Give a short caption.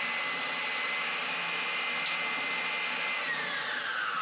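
Oscillating drum sander running with a steady high whine and a low, regular pulsing while a small wooden block is pressed against its sanding drum.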